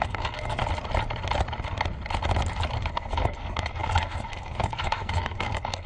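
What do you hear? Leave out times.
Mountain bike climbing a rough dirt track: a constant clatter of rattling bike parts and tyres crunching over sand and stones, over a steady low rumble.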